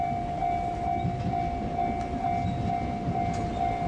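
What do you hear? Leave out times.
Japanese level-crossing warning bell ringing with a fast, even, repeating ding over the low rumble of a JR Kyushu 787-series electric express train running on the rails. The bell keeps ringing without a break while the trains pass at the crossing.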